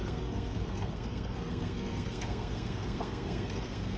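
A steady low hum with a light hiss over it, broken by a few faint clicks.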